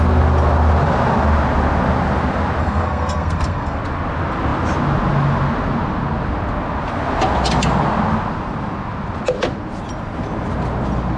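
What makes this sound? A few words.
vehicle engine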